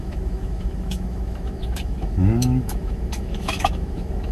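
Steady hum of the idling truck engine heard inside the cab, with a few light clicks of chopsticks against a stainless steel bowl as he eats. A brief hummed 'mm' comes about two and a half seconds in.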